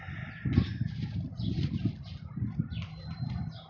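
Outdoor birds chirping and calling repeatedly in short calls, over a low background rumble.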